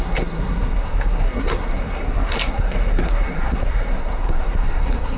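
A person chewing and slurping spaghetti close to the microphone, with small wet mouth clicks scattered irregularly through it.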